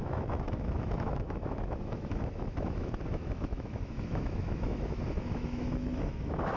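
Wind rushing over a helmet-mounted microphone, with a big twin-cylinder adventure motorcycle's engine and tyres running underneath at road speed. The rush grows louder about six and a half seconds in.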